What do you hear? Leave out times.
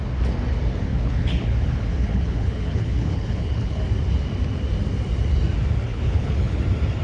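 South Western Railway passenger train approaching and running past close by, its low rumble growing louder.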